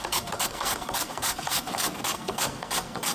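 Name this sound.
knife chopping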